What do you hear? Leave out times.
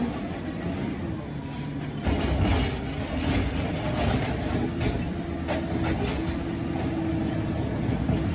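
Garbage trucks working residential carts: diesel engines running as hydraulic lifting arms whine up and down, tipping wheeled carts, with scattered knocks of carts and lids.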